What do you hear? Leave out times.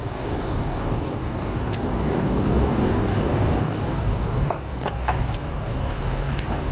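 Crunchy chewing of a lettuce wrap with green chili pepper, with small clicks and crunches.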